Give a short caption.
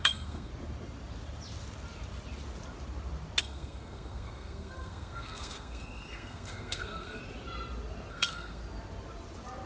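Four sharp snips as leafy vine stems are cut with scissors, at irregular intervals, over a low steady background hum.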